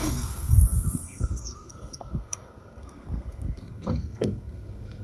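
A cast with a spinning rod and reel: a sharp swish, then the line hissing off the spool for about a second and a half, falling in pitch. Wind rumbles on the microphone afterwards, with a few faint clicks.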